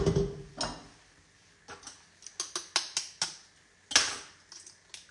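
A stainless steel stand-mixer bowl is set down on the counter with a knock and a short ring. Then eggs are cracked against the bowl and the shells handled, making a run of short clicks and taps, with one louder crack about four seconds in.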